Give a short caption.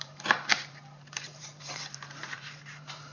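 A handheld corner-rounder punch snapping through kraft cardstock to round a box tab's corner.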